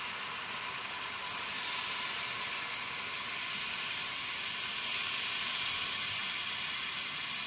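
Vegetables and tofu frying in oil in a pot on a gas stove: a steady sizzle that grows slightly louder partway through.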